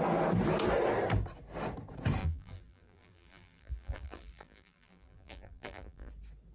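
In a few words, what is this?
drawer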